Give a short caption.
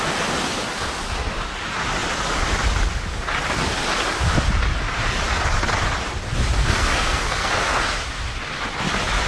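Skis scraping over firm, cut-up snow through a series of turns.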